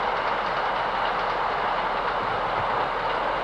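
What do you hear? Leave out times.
Steam locomotive J1211 and its excursion train running past at speed, heard as a steady rushing noise.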